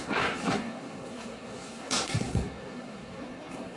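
Tarot cards being handled, with a card slid off the deck: a few short rustles and snaps in the first half, then quiet handling.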